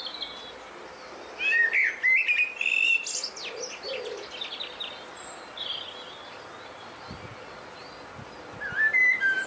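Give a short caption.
Birdsong.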